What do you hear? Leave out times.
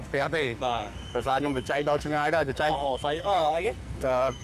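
A man talking, conversational speech in Khmer, over a low steady hum of traffic.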